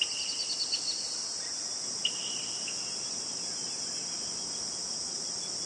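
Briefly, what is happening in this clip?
Steady, high-pitched chorus of crickets, with a few brief chirps scattered through it.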